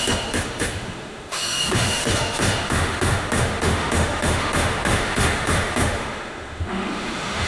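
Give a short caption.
Hammering.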